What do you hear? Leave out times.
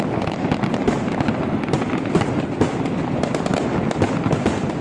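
Fireworks barrage at full intensity: a dense, unbroken run of bangs and crackles, loud throughout.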